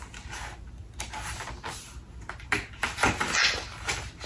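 Paper pages of a large picture book rustling as they are handled and turned, in a few short rustles with the loudest about three and a half seconds in.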